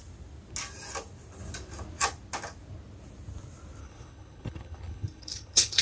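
A few sharp clicks and light handling noise as a DVD disc is loaded into a DVD player, the loudest click coming near the end.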